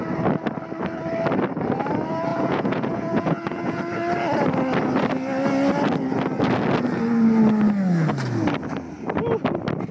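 All-motor 2.6-litre K24-stroker four-cylinder in a Honda Civic EG, running on individual throttle bodies through a hood-exit header, accelerating hard down the street. Its pitch climbs in steps through the gear changes and it grows louder as it approaches. Its pitch drops away as it goes past near the end.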